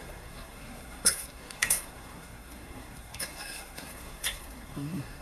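Metal fork clinking and scraping against a plate in a handful of short, sharp taps while lo mein noodles are picked up. Near the end there is a brief low hum of the voice.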